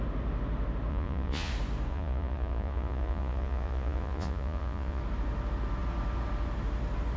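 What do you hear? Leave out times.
Semi-truck's diesel engine idling steadily.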